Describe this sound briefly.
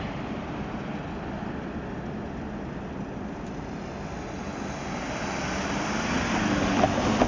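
Road traffic passing: cars, a van and a city bus driving over a railway level crossing and by on the road.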